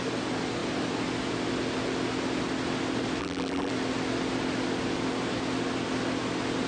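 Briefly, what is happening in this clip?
Hardinge HLV-H toolroom lathe running under power: a steady hum of the motor and spindle drive.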